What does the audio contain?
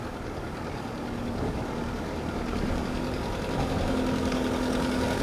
Sound effects > Vehicles
Light farming truck passing on dirt road
road, car, dirt, driving, vehicle, truck, passing